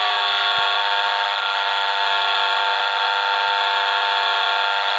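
Brushless electric motor (200 W, 900 kV) and propeller of a small RC stick plane running in flight: a steady, high whine of many even tones, its pitch nearly constant.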